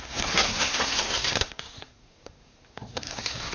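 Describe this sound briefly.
Thin plastic protective bag crinkling and rustling as it is pulled off a computer monitor.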